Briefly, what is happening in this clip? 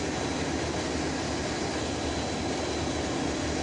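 Industrial fume-extraction system running, its exhaust fans giving a steady mechanical rumble and rush with a faint high whine over it.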